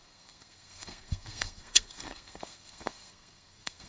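Cat playing with a string teaser toy on a quilted floor mat: scattered rustles, light taps and scrabbling thumps, busiest from about half a second in, with one sharp click about halfway through and another tap near the end.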